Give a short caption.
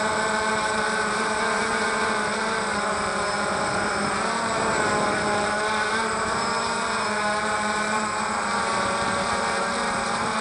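DJI Phantom quadcopter's motors and propellers buzzing steadily, heard up close from the camera on the drone itself.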